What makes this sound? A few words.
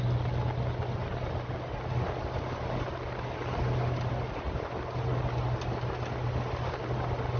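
bus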